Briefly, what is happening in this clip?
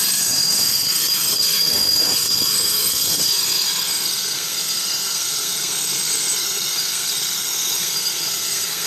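An Indian Air Force HAL Chetak helicopter's turboshaft engine running on the ground: a steady high turbine whine with the rush of air.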